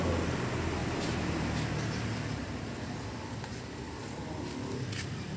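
Steady street noise: a low rumble of passing road traffic, with a couple of faint clicks about four and a half seconds in.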